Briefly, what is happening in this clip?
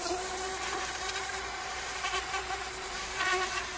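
Ryobi electric pressure washer running: a steady motor whine over the hiss of the water jet striking the rubber roof.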